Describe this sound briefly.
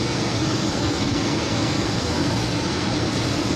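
Steady, unchanging hum of a DB class 101 electric locomotive standing at the platform with its cooling blowers running, heard in an underground station hall.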